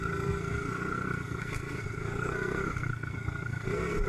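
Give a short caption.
Dirt bike engine running as it is ridden, its revs rising and falling with the throttle.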